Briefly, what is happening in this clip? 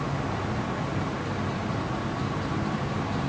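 Steady room tone of a large hall: an even hiss with a low hum and a faint steady tone, unchanging throughout.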